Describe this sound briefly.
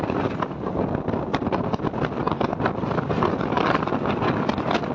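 Passenger train running, heard from on board: a steady rumble of wheels on the track.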